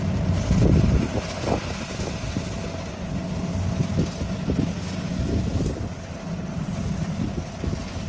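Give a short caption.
Kubota crawler combine harvester running as it cuts rice.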